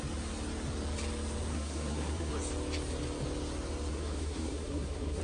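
A vehicle engine running steadily, with a loud, deep rumble and a constant hum above it.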